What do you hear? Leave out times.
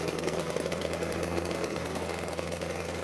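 Small engine of a homebuilt single-seat helicopter running steadily just after starting, a rattly mechanical drone.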